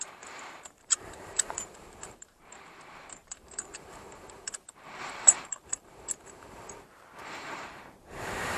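Small metal parts clinking and rattling as they are handled, in a string of sharp little clicks, with short patches of soft rustling noise between them; the loudest rustle comes near the end.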